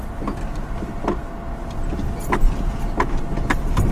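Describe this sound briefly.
Toyota 4Runner driving over a rough, bumpy dirt road, heard from inside the cabin: a steady low rumble of engine and tyres with frequent knocks and rattles of the body and loose gear over the bumps.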